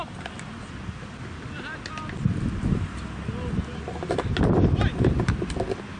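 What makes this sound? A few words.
footballer shouts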